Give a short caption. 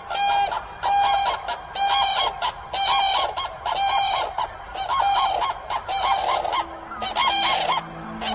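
Common cranes calling.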